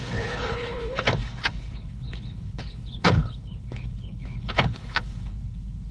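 A delivery van's doors being shut and opened: a few sharp knocks, the loudest a little over two and a half seconds in and two more near the end, with faint high chirps in between.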